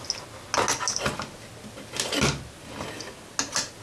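Irregular light clicks and taps of a small screwdriver and soldering-iron tip against a printed circuit board while components are being desoldered, with one duller knock a little past the middle.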